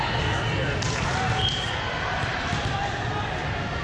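Din of a busy multi-court volleyball hall: many voices echoing in the large room, with volleyballs bouncing and a few thuds around a second in.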